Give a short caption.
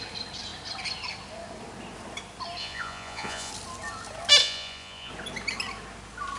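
Little corellas calling.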